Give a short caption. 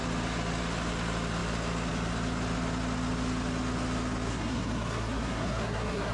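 Tractor engine running steady, driving a PTO sawmill.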